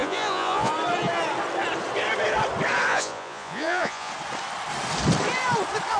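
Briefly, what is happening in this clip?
Baseball-stadium crowd noise and shouting voices played backwards, so that no words can be made out. A couple of sharp knocks stand out.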